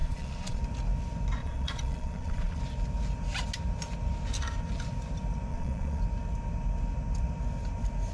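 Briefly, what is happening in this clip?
A steady low rumble with a faint steady whine, under scattered small clicks and clinks of things being handled.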